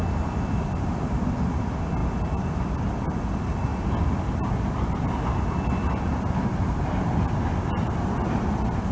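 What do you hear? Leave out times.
A passing train: a steady, unbroken deep rumble.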